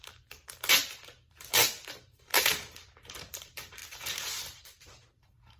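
Handling noise from a camera being adjusted close to its microphone: four loud knocks and rubs about a second apart, then a longer rustling scrape that dies away near the end.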